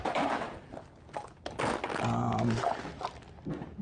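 A person laughing, then items being rummaged and shifted in a plastic storage tote, with rustling and knocking of mixed objects and plastic bags.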